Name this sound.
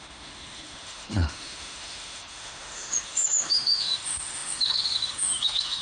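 songbird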